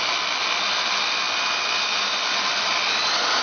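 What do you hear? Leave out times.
Cordless drill spinning a 3/4-inch paddle bit through the wall of a plastic storage tote, cutting an air hole.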